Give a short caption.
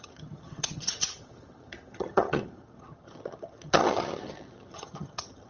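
Pistol shots: a few sharp reports.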